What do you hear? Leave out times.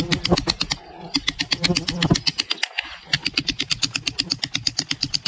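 Steel edge of a Mora Companion HD knife (Sandvik 12C27 stainless) scraped rapidly back and forth across the edge of a brick.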